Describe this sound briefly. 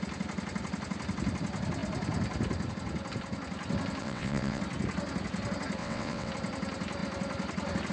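Coventry Climax TMD forklift's CDMQ two-cylinder engine running under way, a fast, even pulsing beat.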